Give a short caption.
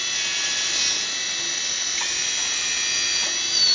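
Cam automatic lathe with a cross side multi-flat milling attachment running.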